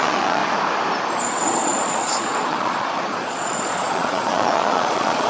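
Steady outdoor background hiss, with a faint, high, thin whine that comes in twice, about a second in and again around three and a half seconds in.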